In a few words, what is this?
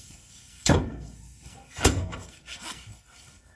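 car hood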